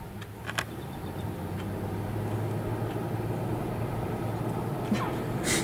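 Idling vehicle engine, a steady low hum that grows louder, with a few faint clicks about half a second in and a short high chirp near the end.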